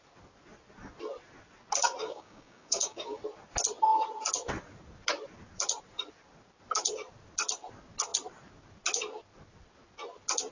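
Computer mouse clicks: a dozen or so single sharp clicks, spaced about half a second to a second apart, starting about one and a half seconds in.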